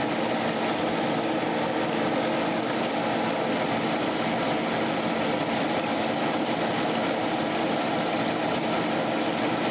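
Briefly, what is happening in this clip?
Chicken breasts frying in oil in a frying pan, a steady, even sizzle with a constant hum underneath.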